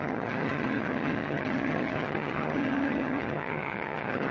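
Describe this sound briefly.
KTM EXC enduro motorcycle engine revving up and down as the bike is ridden along a dirt trail, heard from on board over a steady rush of noise.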